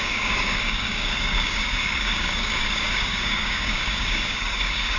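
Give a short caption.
Steady rush of a wakeboard planing across lake water and throwing spray, mixed with wind buffeting a helmet-mounted camera's microphone.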